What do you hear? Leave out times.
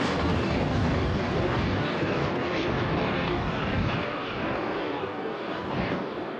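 Embraer E175 regional jet's twin GE CF34 turbofans at takeoff power as it departs and passes.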